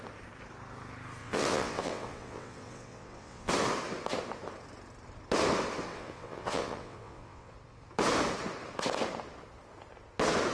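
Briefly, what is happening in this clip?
Triple Attack 21-shot firework barrage cake firing its fanned shots.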